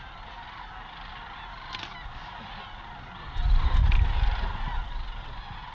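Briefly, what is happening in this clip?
A large flock of sandhill cranes calling, their many overlapping rolling calls blending into a steady chorus.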